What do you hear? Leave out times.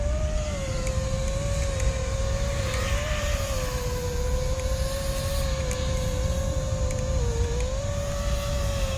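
iFlight Nazgul5 HD 5-inch FPV quadcopter's brushless motors and propellers whining steadily in flight, heard from the onboard camera.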